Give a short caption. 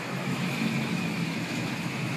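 Street traffic with heavy diesel dump trucks passing.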